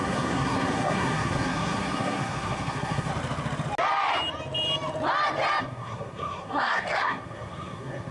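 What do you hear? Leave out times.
Several motorcycles and scooters running as they ride past in a group.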